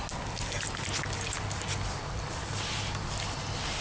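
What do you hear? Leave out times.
A dog licking and chewing at treats in a Dog Turbo treat-puzzle board. Scattered sharp clicks and taps from the board come through.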